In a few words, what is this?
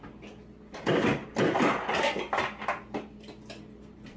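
refrigerator dispenser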